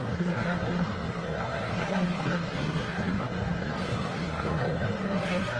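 A steady low mechanical hum with an even hiss behind it, unchanging throughout.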